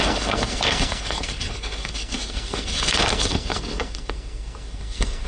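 Clear plastic bags of model-kit parts crinkling as they are picked up and handled, with a sharp crackle about half a second in and a louder stretch of crinkling a little after three seconds.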